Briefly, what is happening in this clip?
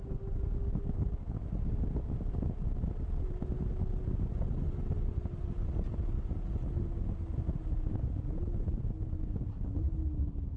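Porsche sports car's engine heard from inside the cabin under hard acceleration in third gear: a steady engine note climbing slowly in pitch over road and wind rumble, with brief dips.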